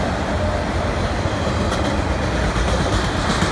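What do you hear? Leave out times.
Freight train of autorack cars rolling past, steel wheels clattering over the rail joints.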